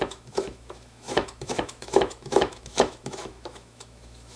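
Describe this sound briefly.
Chef's knife julienning burdock root on a plastic cutting board.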